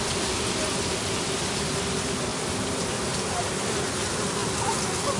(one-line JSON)
{"title": "Templo Sur, Monte Albán, Oax., Mexico - Bees in White Flowering Tree", "date": "2016-04-11 14:45:00", "description": "Recorded with a pair of DPA4060s and a Marantz PMD661", "latitude": "17.04", "longitude": "-96.77", "altitude": "1925", "timezone": "America/Mexico_City"}